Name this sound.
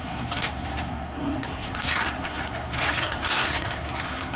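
plastic packaging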